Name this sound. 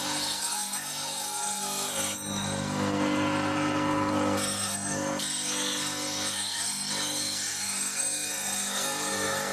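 bench grinder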